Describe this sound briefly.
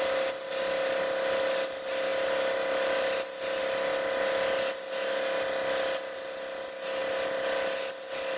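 Gravity-feed air spray gun hissing steadily as it sprays a liquid wood finish, over the steady hum of the air compressor that feeds it.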